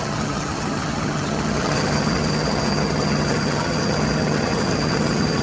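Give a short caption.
Diesel engines of a dump truck and an asphalt paver running steadily.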